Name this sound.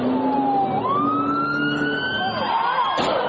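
siren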